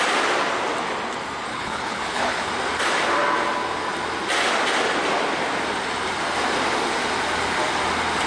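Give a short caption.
Train at a station platform.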